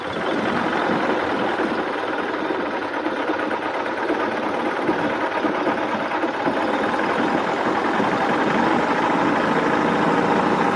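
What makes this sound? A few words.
engine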